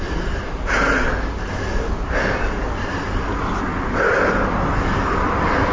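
A cyclist breathing hard from the effort of a steep uphill climb: four deep breaths about a second and a half apart, over a steady low rumble.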